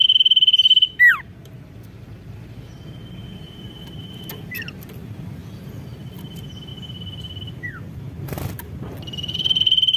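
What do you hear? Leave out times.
Caged sirtu (common iora) singing.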